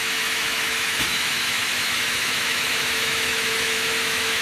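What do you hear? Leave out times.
The milling motors of an aluminium greenhouse-profile glazing machine start up and run with a steady whine.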